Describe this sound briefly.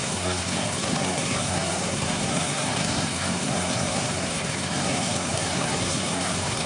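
Two Rolls-Royce Merlin V12 aero engines running with their propellers turning, a steady heavy idle.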